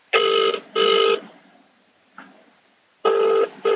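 Telephone ringing in a double-ring pattern: two short rings, a pause of about two seconds, then two more, cut off suddenly right at the end.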